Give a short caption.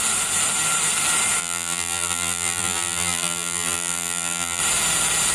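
Straight die grinder running steadily with a burr cutting into the aluminium port of a Suzuki GSX 150 cylinder head, porting it: a continuous high-pitched whine over a hiss.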